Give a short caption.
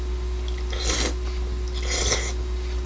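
Rice noodles being slurped off chopsticks.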